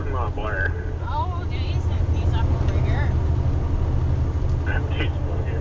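Heavy diesel engine of a loaded Western Star log truck running steadily at road speed, heard inside the cab as a low, even drone.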